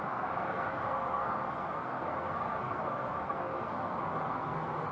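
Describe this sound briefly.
Distant jet noise from a twin-engine regional jet with rear-mounted turbofans on landing approach.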